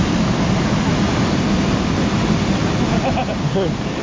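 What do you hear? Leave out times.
Abrams Falls, a large waterfall pouring into its plunge pool, heard close by as a loud, steady, unbroken rush of falling water.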